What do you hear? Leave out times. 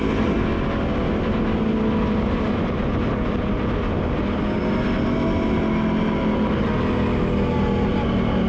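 Quad bike engine running under way, its note rising and falling repeatedly as it accelerates and eases off.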